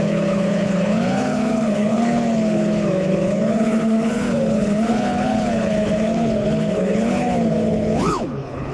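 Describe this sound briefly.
FPV racing quadcopter's brushless motors and propellers whining steadily as it flies, the pitch wavering with the throttle.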